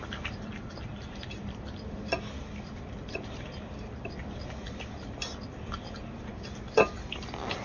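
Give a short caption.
A puppy eating chunks of food from a plate.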